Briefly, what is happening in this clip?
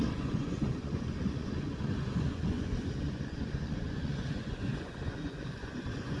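Freight cars of a long mixed manifest train, tank cars and boxcars, rolling past: a steady low rumble of steel wheels on the rails.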